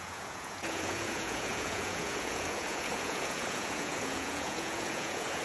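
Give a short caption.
Shallow stream water rushing and splashing over a rock slab at a small waterfall, a steady, loud hiss.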